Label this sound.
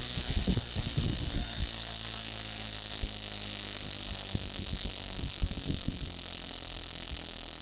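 model engine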